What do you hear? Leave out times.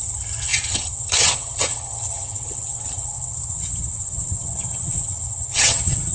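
Round-point shovel digging a post hole in fine, sandy soil.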